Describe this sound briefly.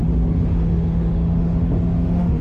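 Car engine heard from inside the cabin, first holding steady revs at speed.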